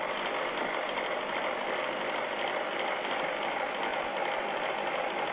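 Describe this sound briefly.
Small metal lathe running steadily, its motor and drive giving a constant hum of several tones, as it spins glass tubing for a flame-worked joint, with a handheld butane torch burning against the glass.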